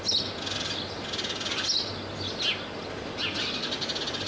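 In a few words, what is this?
bird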